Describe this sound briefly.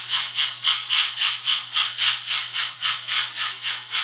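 Sound decoder of a Märklin model steam locomotive: a short hiss of steam.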